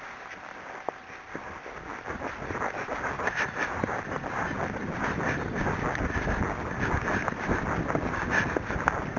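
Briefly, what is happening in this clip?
Wind rushing over the camera microphone during a fast ride on horseback.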